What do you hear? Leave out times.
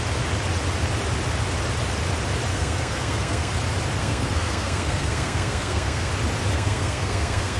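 Wide waterfall cascading over a ledge into a river: a steady, even rush of falling water with a deep rumble underneath.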